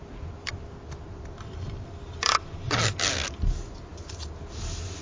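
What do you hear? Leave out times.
The red plastic liner is peeled off 3M VHB double-sided tape on a plastic solar-panel mounting bracket.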